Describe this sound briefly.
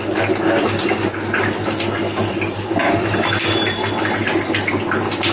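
Chicken curry with freshly added hot water simmering in a pan on a gas stove: faint steady bubbling with scattered small pops and ticks.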